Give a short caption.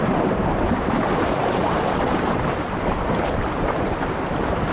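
Sea waves washing over shoreline rocks, with wind buffeting the microphone.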